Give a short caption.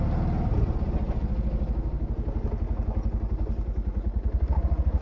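Bajaj Pulsar 125's single-cylinder engine running as the motorcycle is ridden at low speed, its pitch rising and falling with the throttle over a steady low rumble.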